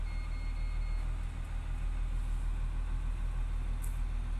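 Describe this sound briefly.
Volvo L120F wheel loader's freshly overhauled D7E six-cylinder diesel starting, heard from inside the cab.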